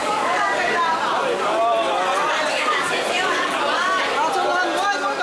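Crowd chatter: many people talking at once, their voices overlapping into a loud, steady babble with no single speaker standing out.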